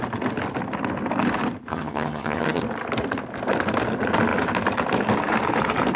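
Plastic storage bin dragged on a rope over rough dirt and grass, scraping and rattling without a break, with the plastic toy figures inside knocking about. The noise dips briefly about one and a half seconds in.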